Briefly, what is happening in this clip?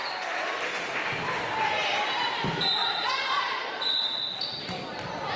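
Indoor volleyball rally on a hardwood gym court: the ball is hit repeatedly, sneakers squeak in short high tones, and voices call out, all echoing in the large hall.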